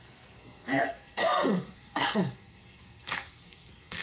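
A person clearing their throat: three short, loud throat-clearing sounds starting about a second in, the pitch of each dropping sharply, followed by a couple of faint clicks.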